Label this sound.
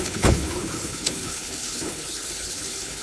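hiss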